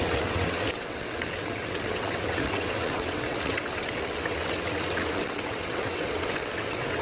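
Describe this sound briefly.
Heavy rain falling steadily, a dense even hiss.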